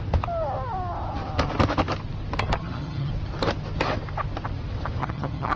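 Handling noise from a camera held right against a cat: a steady low rumble with many sharp clicks and knocks, and a short falling-pitch call about half a second in.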